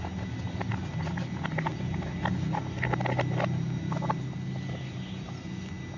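Light plastic clicks and taps as a plastic toy train's wheels and pegs are pulled off and set down on a wooden table, busiest about halfway through, over a low steady hum.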